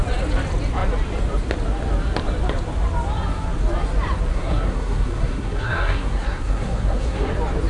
cologne, altstadt, rheinufer, schiffsanlegestelle
soundmap: cologne/ nrw
altstadt, rheinufer, internationale touristen und schulklassen an der anlegestelle der K/D Schiffahrtslinie
project: social ambiences/ listen to the people - in & outdoor nearfield recording